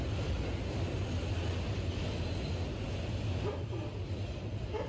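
Kawasaki R188 subway train running, heard from on board: loud, steady rumbling noise over a low hum. Faint voices come in near the end.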